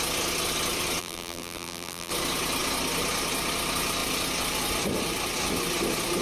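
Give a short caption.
Foton dump truck's diesel engine running steadily while the dump box's hydraulic hoist is tested raising and lowering.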